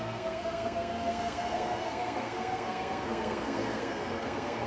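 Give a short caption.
Hankyu 8300 series train pulling out and accelerating, its Toyo GTO-VVVF inverter whining in tones that climb steadily in pitch. Wheel and running noise grows louder as it speeds up.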